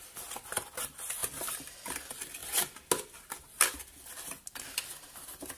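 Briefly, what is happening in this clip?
Paper being folded and handled: faint rustling with scattered light clicks and crackles.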